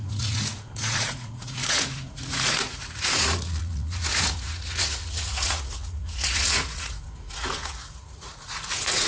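Plastic cling film crinkling and rustling in irregular bursts as it is peeled back and unwrapped from a frozen cake in a metal loaf tin.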